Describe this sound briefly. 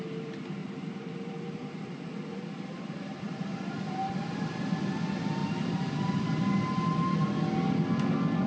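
Boeing 777-200's Rolls-Royce Trent turbofan engines spooling up to takeoff thrust, heard inside the cabin.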